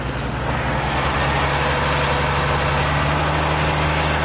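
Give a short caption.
Semi tractor-trailer's diesel engine pulling hard while its drive tyres spin on snow and ice. It comes in repeated bouts.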